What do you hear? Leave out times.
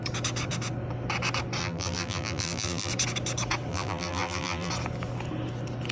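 Felt-tip marker scribbling on paper, colouring in a small area of a colouring-book page in quick back-and-forth strokes.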